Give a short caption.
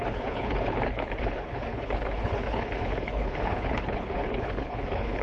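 A Vekoma mine train roller coaster running along its steel track, heard from a camera mounted on the train: a loud, steady rumble and rattle with scattered clicks and clacks.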